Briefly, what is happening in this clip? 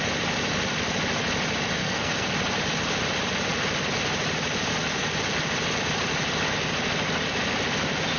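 Band sawmill running, its blade cutting through gmelina timber: a steady loud noise with a high hiss over a machine hum.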